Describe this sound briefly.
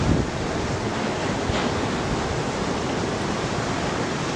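Ocean surf breaking and washing over a rocky point in a steady roar of white water.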